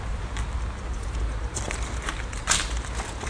Dresdener Str. / Sebastianstr. - Luisengärten
overgrown garden between houses, seems that there are still remains of the former Berlin Wall, which used to run along this place